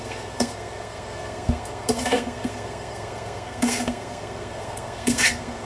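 Steel spoon clinking against a serving bowl and steel plate while scooping and serving fish curry. About half a dozen sharp clinks, with brief scraping between them.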